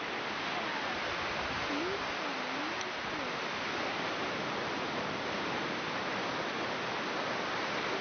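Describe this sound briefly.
Ocean surf on a beach: a steady, even hiss of breaking waves.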